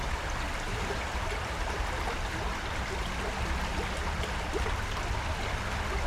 Vilnius, Lithuania, under Raiteliu bridge
microphones under pedestrians bridge over river Vilnia
Vilniaus miesto savivaldybė, Vilniaus apskritis, Lietuva, 30 October 2021, ~17:00